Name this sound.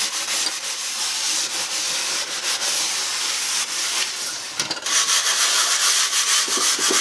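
scrubbing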